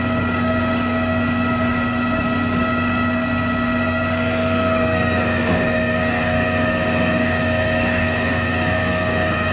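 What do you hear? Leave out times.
Flatbed tow truck's hydraulic winch running, with the truck's engine powering it, as it pulls an SUV up the tilted bed.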